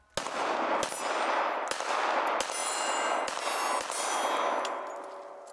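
Six shots from a Kahr P380 .380 ACP pocket pistol, roughly one every two-thirds of a second, with steel targets clanging and ringing after the hits. The ringing dies away over about two seconds after the last shot.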